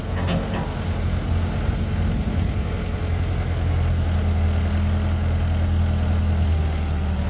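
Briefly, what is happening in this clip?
Case 580E backhoe's diesel engine running steadily while the backhoe boom is worked.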